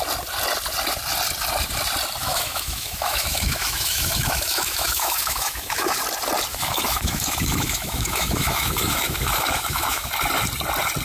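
A hand scoop net being pushed and dragged through shallow muddy water and weeds, with repeated irregular splashing, sloshing and trickling water.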